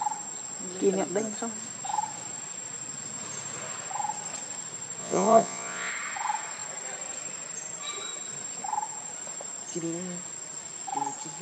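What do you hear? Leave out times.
Steady high-pitched insect trill, as of crickets.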